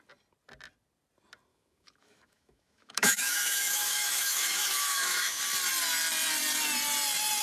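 DeWalt circular saw cutting through a sheet of OSB: it starts suddenly about three seconds in, runs for about five seconds with a whine that slowly drops in pitch as the blade works through the board, then stops abruptly. A few light clicks of the saw being handled come before the cut.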